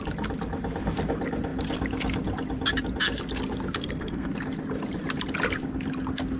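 Sea water lapping and trickling against the hull of a small outrigger boat, with scattered small splashes and knocks and a faint steady hum underneath.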